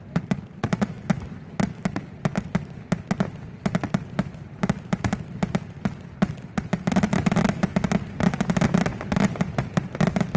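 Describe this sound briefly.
Fireworks finale: a dense, rapid barrage of bangs and crackles from aerial shells and ground fountains.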